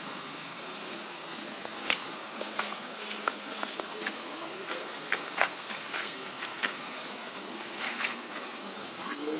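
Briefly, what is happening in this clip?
A steady, high-pitched chorus of insects shrilling continuously, with a few short clicks and taps scattered through it.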